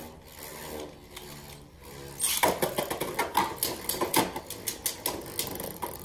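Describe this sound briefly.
Beyblade Burst spinning tops clashing in a plastic stadium: rapid rattling clicks and knocks as the tops strike each other and the stadium walls.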